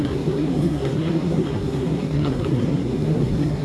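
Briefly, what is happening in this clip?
Steady roar of an Airbus A320-family airliner in cruise flight, heard from inside the cabin: jet engine and airflow noise, deep and even.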